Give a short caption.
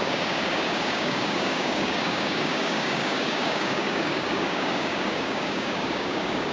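Waterfall rushing steadily, an even hiss of falling water.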